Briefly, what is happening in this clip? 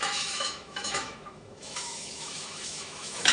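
A utensil scraping and clinking in a large stainless steel stock pot as chopped onion is stirred into melted bacon fat.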